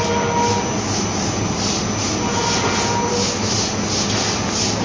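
Dumpling and wonton wrapper machine running: a steady motor hum with a regular swishing pulse about one and a half times a second as the dough sheet is fed through.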